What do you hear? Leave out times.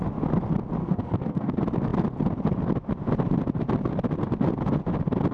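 Strong wind buffeting the microphone: a steady, rough rush with constant small gusts.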